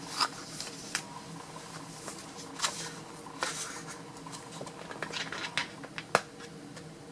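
Scattered soft rustles, taps and clicks of a clear plastic sticker sheet and other small items being handled and set down on a wooden table, with one sharper click about six and a half seconds in, over a faint steady hum.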